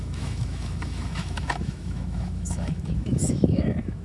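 Steady low rumble of a car cabin while driving slowly, with faint hushed voices and a few light taps and clicks near the end.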